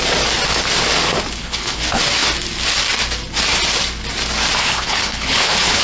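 Plastic bubble wrap being pulled out of a cardboard box and unwrapped by hand: irregular rustling and crinkling, with small crackles.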